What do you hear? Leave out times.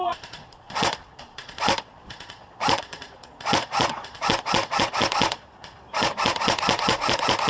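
Airsoft electric gun firing BBs.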